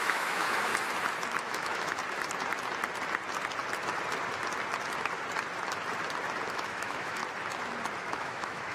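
Large seated audience applauding, a dense sustained clatter of many hands clapping that slowly eases off in loudness toward the end.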